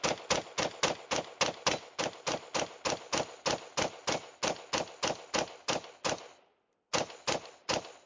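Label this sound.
rifle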